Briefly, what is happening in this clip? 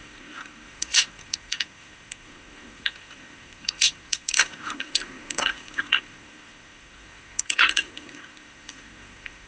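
Plastic drinking-water bottle handled close to the microphone: scattered, irregular crinkling clicks and crackles.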